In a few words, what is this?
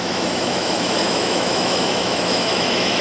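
platform drive motor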